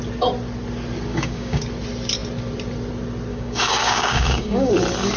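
Aerosol can of whipped topping spraying whipped cream, a hiss of about a second starting nearly four seconds in, trailing off with a faint sputter. Before it, a few light clicks on the plate.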